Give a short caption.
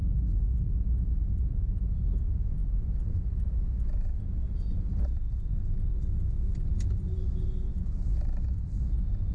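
Steady low rumble of a car driving, heard from inside its cabin: engine and tyre noise at an even level, with a few faint clicks.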